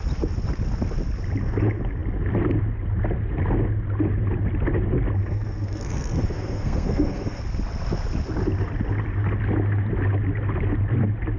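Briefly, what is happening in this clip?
Wind buffeting the camera's microphone over the rush of water along a Topaz sailing dinghy's hull as it sails.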